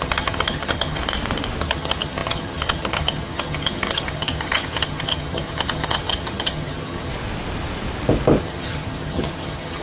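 Fingers tapping and scratching lightly on a small glass candle jar: a long run of quick, crisp, quiet ticks that stops about six and a half seconds in. About two seconds later the jar is set down with a single soft knock.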